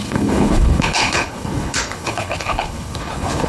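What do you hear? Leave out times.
Light clicks and knocks of a plastic ladle and canning funnel against a glass quart canning jar as it is filled with turkey soup.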